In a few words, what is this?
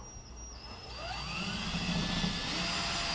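drill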